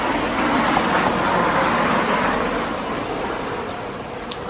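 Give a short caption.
A vehicle passing along the street.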